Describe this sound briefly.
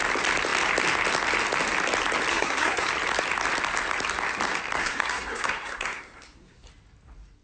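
Audience applauding. It starts suddenly, holds steady.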